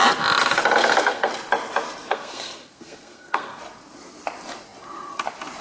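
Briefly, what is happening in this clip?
Footsteps crunching and scraping over gritty debris on a hard floor.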